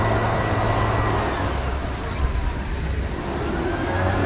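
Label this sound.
motor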